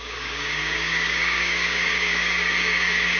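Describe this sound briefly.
Countertop electric blender switching on.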